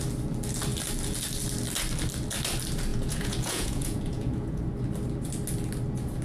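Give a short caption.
Trading-card pack wrapper crinkling and tearing as a pack of 1998 Score football cards is ripped open by hand.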